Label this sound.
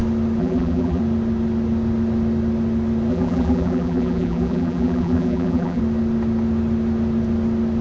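computer keyboard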